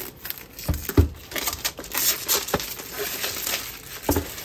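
A printed cardboard sleeve being slid off a small cardboard box: paper scraping and rustling, with a few dull knocks of the box being handled, the loudest about a second in.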